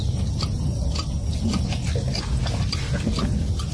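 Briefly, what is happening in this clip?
Hoof knife cutting into an elephant's tough foot pad.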